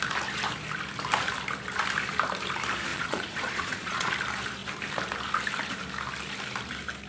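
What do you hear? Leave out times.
Hands sloshing and splashing water in a plastic tub, with handfuls of dry roasted dirt crumbled and dropped into the muddy water, pattering and splashing in uneven surges.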